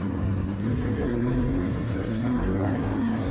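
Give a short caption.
Can-Am Outlander XT-P ATV's V-twin engine running under hard throttle at speed, its pitch repeatedly rising and falling as the rider opens and eases the throttle, over a steady rush of wind and trail noise.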